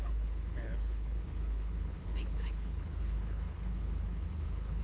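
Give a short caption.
Steady low rumble of a boat under way at sea, its engine running with wind on the microphone; faint voices come and go over it.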